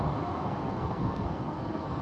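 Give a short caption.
Steady rushing of wind and tyre noise from a moving Aventon Adventure e-bike.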